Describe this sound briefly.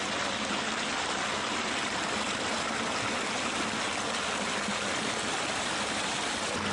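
Water of a pondless waterfall splashing and rushing over boulders down a rocky stream bed, a steady rush of noise.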